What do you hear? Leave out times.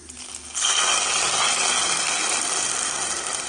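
Metal ladle stirring thick stinging-nettle soup in an aluminium pot, with scattered clinks and scrapes against the pot.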